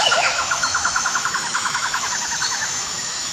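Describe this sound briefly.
Insects and birds: a steady high-pitched insect trill.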